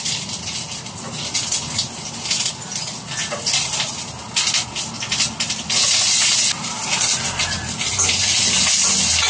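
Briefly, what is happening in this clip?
Food frying in a pan on a gas stove, a steady sizzling hiss, with irregular sharp knocks of a knife cutting on a wooden board.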